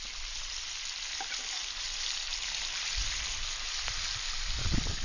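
Bacon and sliced red onions sizzling in oil in a cast iron skillet and a steel pan over a campfire: a steady, dense frying hiss, with a low rumble joining about three seconds in.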